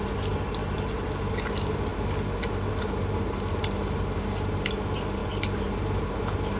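A person chewing a soft snack, with scattered small wet mouth clicks and smacks over a steady low hum.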